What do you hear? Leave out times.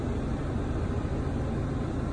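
Robinson helicopter in cruise flight, heard inside the cabin.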